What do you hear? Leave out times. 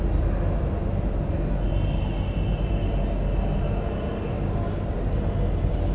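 A steady low rumble.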